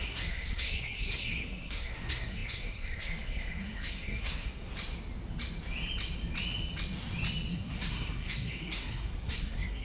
Gogulec nature reserve, Zlotkowo - spring forest ambience
recorded in the heart of a Gogulec nature reserve, north from Poznan on a rainy afternoon. The place is very overgrown with dense vegetation. Bird activity increasing after short rain. inevitable plane rumble. (roland r-07)